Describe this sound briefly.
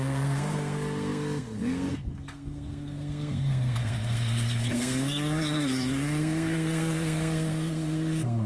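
Off-road race vehicle engines running hard, their pitch swinging up and down with throttle and gear changes.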